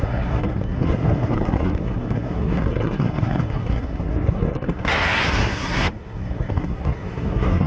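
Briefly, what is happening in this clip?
Wind buffeting the microphone of a helmet camera in an open-cockpit flexwing microlight trike in flight: a steady low rumbling rush.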